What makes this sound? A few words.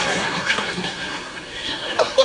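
laughter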